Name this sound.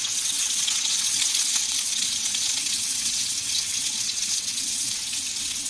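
frying steak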